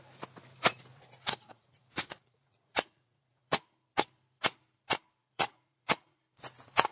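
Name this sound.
metal knocking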